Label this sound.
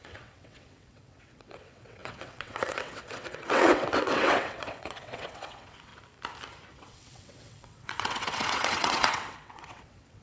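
foam beads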